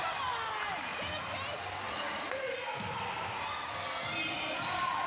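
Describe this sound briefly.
Basketball bouncing on a hardwood gym floor during play, with players' and spectators' voices echoing in the gym.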